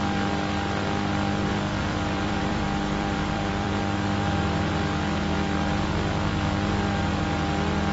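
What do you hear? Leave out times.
Steady mechanical hum with several held tones over a hiss.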